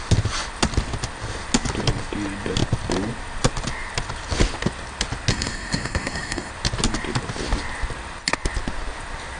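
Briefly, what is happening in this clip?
Computer mouse clicks and keyboard key taps.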